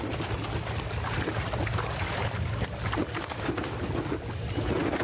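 Tilapia and other fish thrashing and splashing in a seine net pulled into the shallows, with dense irregular water splashing over a steady low hum.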